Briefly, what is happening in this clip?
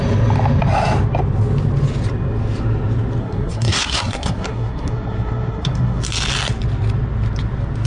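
Thin white foam wrapping crinkling and tearing as it is peeled off a fishing rod's handle.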